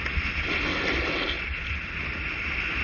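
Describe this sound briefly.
Rushing, scraping noise of riding down a groomed ski slope: wind buffeting a GoPro Hero2 in its housing and edges sliding on packed snow.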